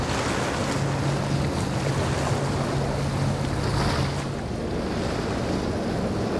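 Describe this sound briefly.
Motorboat engines droning as powerboats pass, with rushing water and wave noise and wind on the microphone.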